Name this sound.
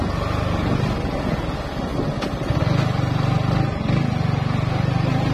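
motorcycle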